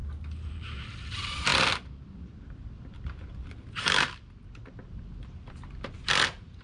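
Cordless drill-driver running in three short bursts, about two seconds apart, the first after a brief whir, as it drives the bolts that fasten the cooling fan to a new fan clutch.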